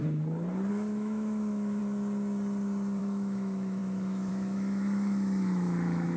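Off-road 4x4's engine revved up and held steady at high revs under heavy throttle for several seconds, easing off near the end.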